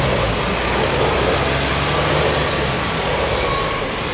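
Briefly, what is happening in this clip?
Passenger trains rolling over a railway bridge above a road, mixed with road traffic passing through the underpass below; a steady rumble with a low hum.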